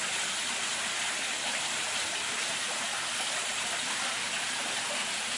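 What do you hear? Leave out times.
Steady rush of running water, an even hiss that holds unchanged throughout.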